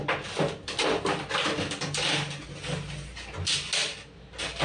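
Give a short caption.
Clear plastic packaging of a replacement toilet part crinkling and crackling in irregular bursts as it is handled and opened.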